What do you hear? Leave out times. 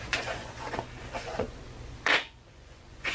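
A cardboard shipping box being opened by hand: a hobby knife slitting the packing tape, cardboard flaps scraping as they are pulled back, and crumpled kraft packing paper rustling, with scattered clicks and knocks.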